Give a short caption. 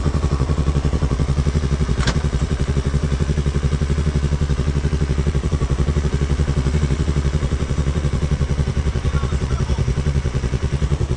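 2016 Yamaha R3's 321 cc parallel-twin engine idling steadily, with no revving, and a couple of faint clicks.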